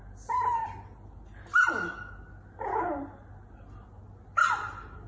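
A dog giving short, high yips and whines, four in all, the loudest about two seconds in and again near the end.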